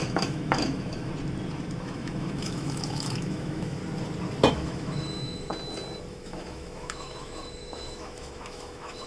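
Spatula stirring thick cheese sauce in a nonstick pan: soft wet stirring sounds with a few sharp clicks of the spatula against the pan, the loudest about halfway through.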